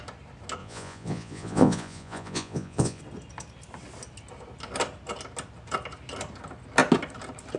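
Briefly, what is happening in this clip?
Hand tools working a small 7 mm screw under a truck's dashboard: irregular metallic clicks, clinks and taps, a few of them sharper knocks, with no steady rhythm.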